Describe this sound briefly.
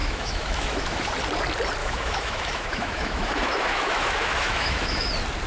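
Birds chirping and calling.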